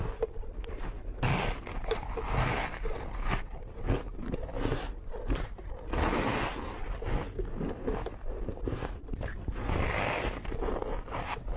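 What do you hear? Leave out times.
Close-up biting and chewing of soft freezer frost and snowy ice, squeaky bites one after another with barely a pause between them.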